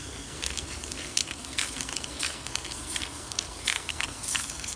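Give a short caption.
Aerosol spray-paint can hissing in several long bursts as paint is laid on a wall, with short breaks between strokes.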